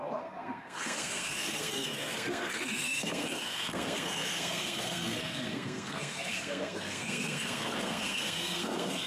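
Electric R/C monster trucks racing flat out on a concrete floor: a loud, high motor and gear whine with tyre noise that starts suddenly about a second in as they launch, then rises and falls in pitch as they run down the track.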